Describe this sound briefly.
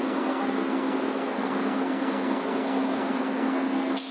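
Steady drone of a paint booth's ventilation with a low hum.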